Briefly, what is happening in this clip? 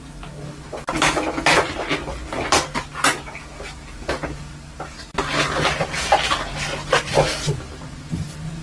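Cardboard packaging being opened and unpacked: sharp knocks and taps of box flaps and inserts, and a stretch of scratchy rustling of packaging.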